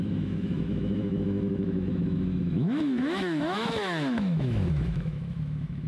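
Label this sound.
motorcycle exhaust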